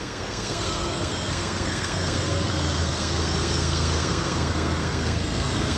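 Outdoor city ambience: a steady wash of noise with a low rumble that grows about two seconds in, and a few faint high chirps.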